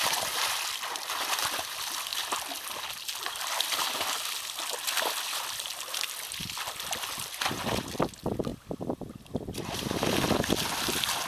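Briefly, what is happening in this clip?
A dog splashing through shallow lake water, with more splashing from a person wading and throwing water: a continuous, uneven wash of splashes and slosh.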